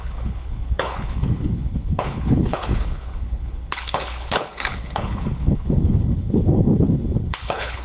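Gunshots at an outdoor rifle range: a string of sharp cracks at uneven intervals, the loudest about halfway through, over a steady low rumble.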